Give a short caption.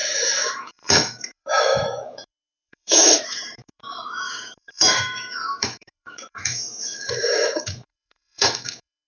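A metal fork clinking against a dinner plate while picking up bites of food: about five sharp, separate clinks spread out.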